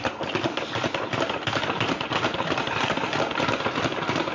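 Salad spinner whirling a load of soaked raw cut potatoes to fling the water off them, a fast steady rattle of clicks.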